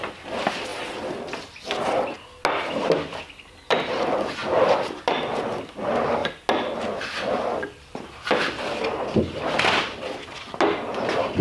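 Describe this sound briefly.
Wooden rolling pin rolled in repeated strokes over a sheet of Formica laminate, pressing it down onto contact cement to make the bond. The rolling rub swells and fades with each stroke, with sharp knocks here and there.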